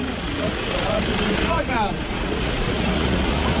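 A vehicle engine running steadily close by, most likely the police van's, as a constant rumble with faint voices over it.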